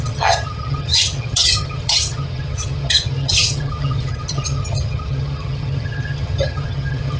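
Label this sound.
spoon and wok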